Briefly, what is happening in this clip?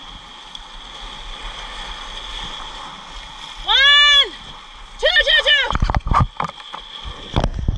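River water rushing and splashing around an inflatable raft running small rapids. Voices aboard let out high whoops that rise and fall, in three rounds.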